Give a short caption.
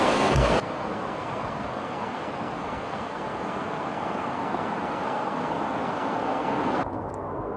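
Whitewater river rapids rushing steadily and loudly.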